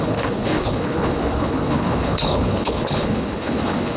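Bonsai scissors snipping dead twigs out of a Japanese white pine bonsai: sharp metallic snips, one about a second in and three in quick succession a little past the middle.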